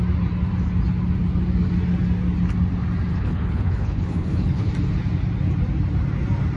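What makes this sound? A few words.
car engine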